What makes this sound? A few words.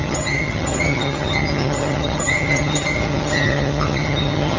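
converting machine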